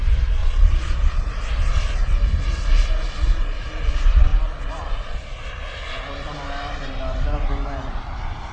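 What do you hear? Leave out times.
Turbine engine of a radio-controlled scale Yak-130 jet flying past.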